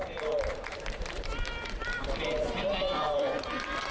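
A voice over the stadium public-address system introducing the relay runners lane by lane, with scattered sharp claps from the stands.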